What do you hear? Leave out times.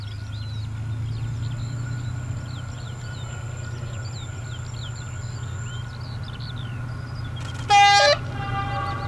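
Ex-ÖBB class 2143 diesel locomotive approaching with its train.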